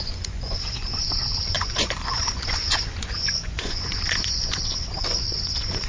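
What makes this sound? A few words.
insects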